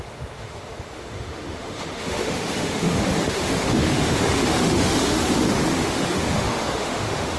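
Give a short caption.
Small ocean waves breaking and washing up a sandy beach.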